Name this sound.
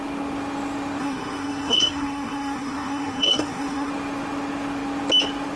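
touchscreen beeper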